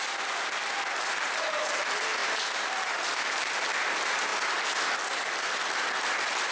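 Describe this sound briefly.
An audience applauding steadily, the clapping keeping up without a break.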